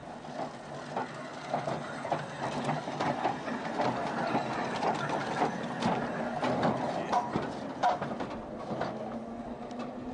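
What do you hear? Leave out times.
Vintage open-top double-deck electric tram passing close at low speed, its steel wheels rumbling and knocking over the rail joints and points in a run of irregular clacks. The sound builds as it goes by and fades as it draws away.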